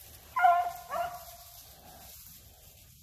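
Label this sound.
hound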